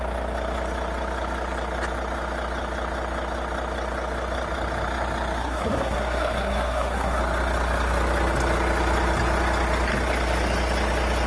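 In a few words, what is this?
truck engine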